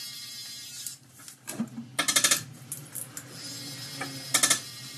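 Barber's scissors snipping hair: two quick runs of metallic clicks, about two seconds in and again near the end, over a steady low hum.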